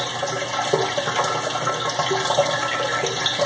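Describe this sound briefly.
Steady rush of water splashing and trickling into a turtle aquarium.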